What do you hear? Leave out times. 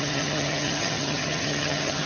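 Bench-mounted vertical belt sander running with a steady motor hum while a wooden ukulele neck block is swung against the belt in a jig to sand a radius.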